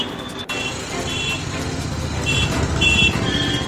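Road vehicle running with a steady low engine and road rumble, as heard from a moving vehicle. Short high-pitched tones come and go several times over it.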